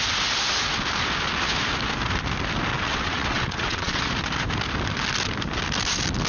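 Heavy wind buffeting the microphone of a phone carried on a moving motorcycle, with the motorcycle's running engine mixed in underneath. The noise is loud and steady.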